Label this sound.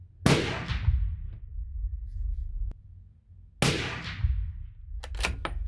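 rifle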